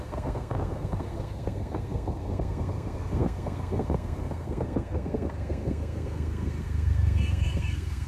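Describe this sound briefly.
Motorcycle riding along a road: the engine runs low under wind buffeting the microphone.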